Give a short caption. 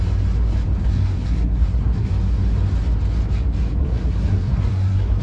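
Moving train heard from on board: a loud, steady low rumble with a constant engine drone.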